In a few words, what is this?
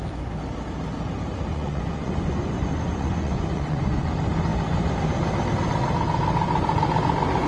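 truck engine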